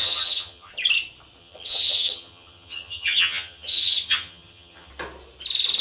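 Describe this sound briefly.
Budgerigars chirping.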